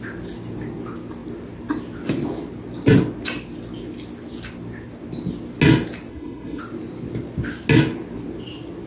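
A person eating fried rice and dried fish with their fingers: soft chewing and small wet mouth noises, with three sharper smacks or clicks a few seconds apart.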